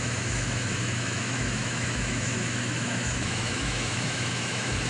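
Steady mechanical hum with an even hiss above it, unchanging throughout.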